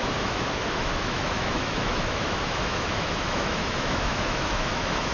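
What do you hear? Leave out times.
Steady rushing roar of a tall waterfall and its rocky river.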